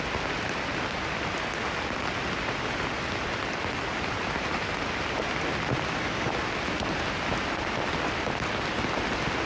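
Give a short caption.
Steady rain falling through forest foliage, an even hiss with scattered close, sharper drop ticks.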